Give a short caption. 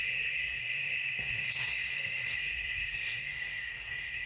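Steady, high-pitched chorus of night insects such as crickets, a continuous trill.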